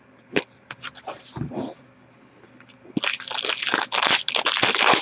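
A stack of hockey trading cards being handled. There are a few faint clicks at first, then from about three seconds in a dense run of rustling and sharp snaps as the cards are slid through the hands and laid down on the glass counter.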